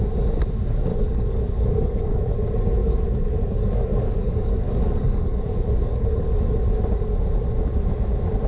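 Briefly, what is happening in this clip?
Wind rushing over a racing cyclist's GoPro microphone at race speed, a steady loud roar with a constant hum underneath and a few faint ticks.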